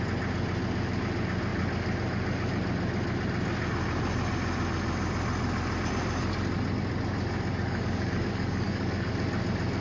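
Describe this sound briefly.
Gehl swather's engine running steadily, heard from the operator's seat.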